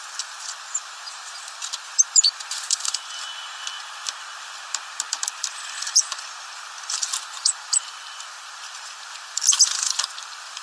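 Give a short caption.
Great tits pecking and cracking sunflower seeds on a wooden feeder tray: an irregular scatter of sharp taps and clicks, with a few quick flurries of several clicks together.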